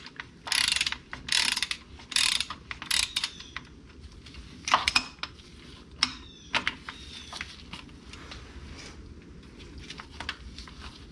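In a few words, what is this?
ratchet wrench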